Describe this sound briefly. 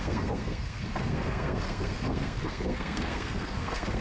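Mountain bike rolling fast down a dirt singletrack: tyre noise on the trail with frequent knocks and rattles from the bike over roots and bumps, under steady wind noise on the microphone.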